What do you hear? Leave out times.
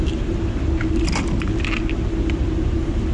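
Steady low rumble with a constant hum, typical of an indoor range's ventilation system, with scattered light metallic clicks and clinks over it. No gunshots.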